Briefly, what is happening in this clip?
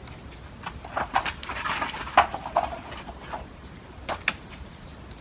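Steady high-pitched insect chorus, its pitch jumping abruptly at edits, with scattered rustling and sharp knocks from the builder moving about and handling bamboo.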